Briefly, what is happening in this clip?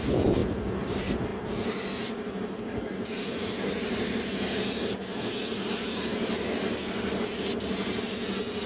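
Gravity-feed compressed-air paint spray gun hissing steadily as it sprays paint onto a tractor body, in long spells broken by several brief pauses. A steady low hum runs underneath.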